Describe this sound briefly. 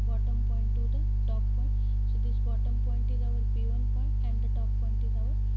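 Steady electrical mains hum with a stack of low overtones, loud and unchanging throughout.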